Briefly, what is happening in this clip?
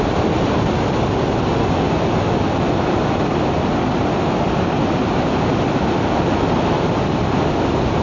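Steady wind noise on a motorcycle-mounted action camera's microphone at about 55 to 60 mph, an even rush with no distinct engine note.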